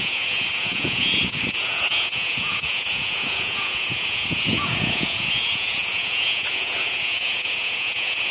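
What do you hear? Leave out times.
A chorus of Kuroiwa's cicadas (Meimuna kuroiwae) keeps up a steady, high, loud buzzing.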